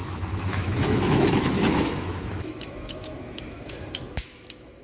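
A rumbling noise swells for the first two seconds or so and then fades. It is followed by a run of sharp clicks and rattles as a shopping cart's coin lock and chain are handled.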